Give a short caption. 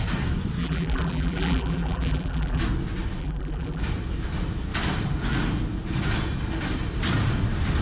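Container-laden freight wagons rolling past close by: a steady rumble with repeated clanks from the wheels and couplings.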